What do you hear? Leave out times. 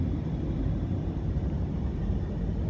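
Wind buffeting the phone's microphone.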